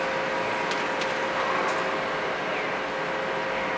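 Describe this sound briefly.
Steady city background hiss with a constant machine hum and a few faint ticks.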